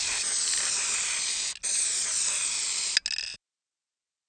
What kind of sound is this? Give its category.
Sound effects > Objects / House appliances